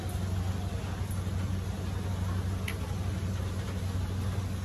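Steady low engine hum, running without change, with a faint click about three seconds in.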